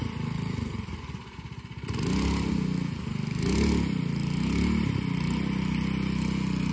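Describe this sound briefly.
A 301cc Predator single-cylinder go-kart engine, driving through a torque converter, runs hard as the kart's tires churn through pond water.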